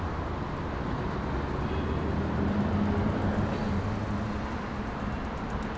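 City street traffic: motor vehicles running and passing, with a steady low engine hum. A second engine tone comes in about two seconds in.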